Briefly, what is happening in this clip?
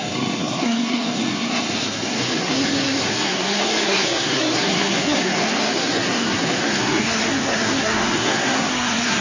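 Supercharged engine of a super modified 2wd pulling truck at full throttle under load, dragging a weight-transfer sled.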